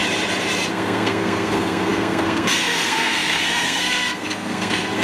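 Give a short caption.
Sawmill circular saw and its drive running with a steady hum, rising into a high whine in several stretches as the blade cuts through a log.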